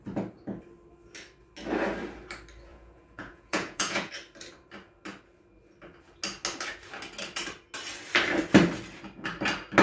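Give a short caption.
Metal automatic-transmission parts clinking and clattering as a clutch drum assembly is taken apart by hand on a steel bench. The clatter comes in single knocks.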